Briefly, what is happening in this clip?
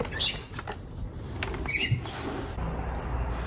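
Songbirds chirping in the background, a handful of short high calls, some gliding down in pitch.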